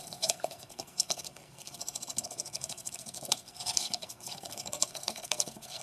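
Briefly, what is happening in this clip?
A bristle brush scrubbing an amplifier circuit board, a rapid scratchy rustle with many small clicks.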